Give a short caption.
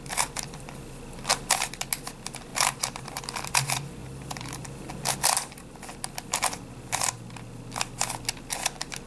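Plastic face-turning octahedron puzzle being twisted by hand.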